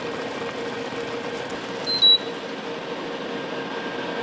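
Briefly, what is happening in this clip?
A steady machine hum with two held tones runs throughout.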